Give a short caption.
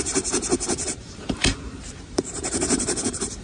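Wax-based Prismacolor coloured pencil scribbling in rapid short strokes on smooth paper, blending the coloured layers; faint, stopping briefly a few times.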